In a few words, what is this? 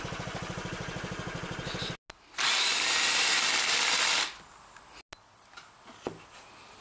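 impact driver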